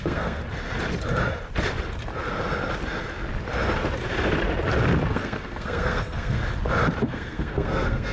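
A mountain bike descending a bike-park dirt trail: steady tyre and wind rumble on the microphone, with the frame and drivetrain rattling and sharp knocks over bumps several times.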